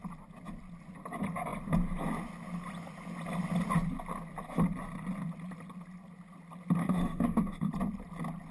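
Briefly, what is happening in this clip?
Water rushing and splashing along the hull of an RS Aero sailing dinghy running downwind through chop.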